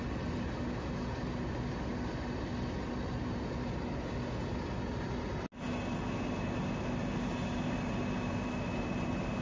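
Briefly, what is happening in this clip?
Fire truck diesel engines running steadily at a fire scene, a loud continuous engine drone with a constant hum.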